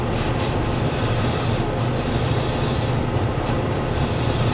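Airbrush spraying a light mist coat of primer, a steady hiss of air and paint that breaks off twice as the trigger is eased, over a steady low hum.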